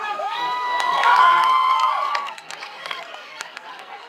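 Crowd cheering, with many high voices whooping at once; it swells to a peak about a second in and dies down before the end.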